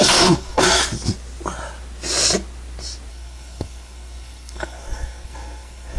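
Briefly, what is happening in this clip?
A person sneezing.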